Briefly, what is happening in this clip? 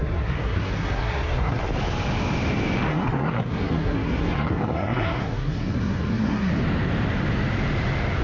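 Airflow rushing steadily over a helmet camera's microphone during a descent under an open parachute, with a faint thin high whistle at times.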